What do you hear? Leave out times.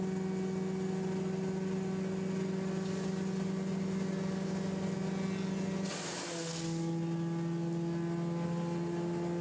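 1974 Wayne wood chipper running steadily at high speed.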